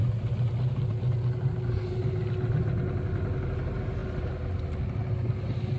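Small fishing boat's motor running steadily, a constant low hum with a steady tone above it.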